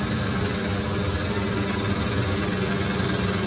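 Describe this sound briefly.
Cummins ISBe 6.7 inline-six turbodiesel of a rear-engined Agrale MT17.0 LE city bus, heard from on board, running under load.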